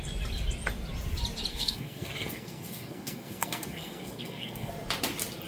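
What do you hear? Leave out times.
Small birds chirping with short high notes, over scattered sharp clicks and knocks.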